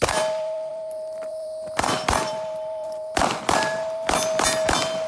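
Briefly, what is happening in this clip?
A string of about ten Beretta pistol shots fired on the move in quick pairs and clusters.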